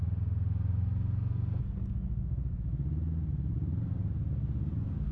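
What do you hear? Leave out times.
Kawasaki KRX 1000 side-by-side's parallel-twin engine running at trail speed. Its pitch rises and falls repeatedly as the throttle is worked.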